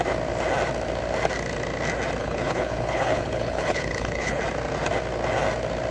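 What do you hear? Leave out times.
Stepper motors of a 2000 mW laser engraver whining in short, repeated moves as the laser head traces the engraving, the pitch changing from move to move, with a few faint ticks.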